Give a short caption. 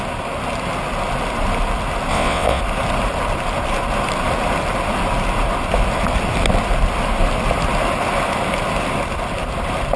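Steady scraping hiss of a rider sliding and carving down a packed-snow slope, mixed with wind on a wearable action camera's microphone. A few sharp knocks from the camera mount.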